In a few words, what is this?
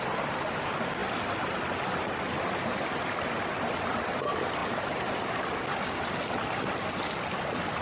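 axe chopping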